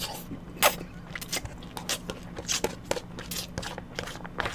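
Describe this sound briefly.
A person eating spaghetti close to the microphone: chewing, with many small irregular wet mouth clicks and smacks.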